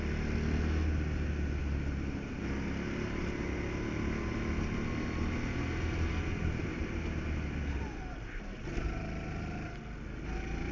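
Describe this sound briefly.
Go-kart engine under way, its pitch rising and falling over and over as the driver accelerates out of corners and lifts off into them, heard from on board with a steady low rumble of wind and track noise.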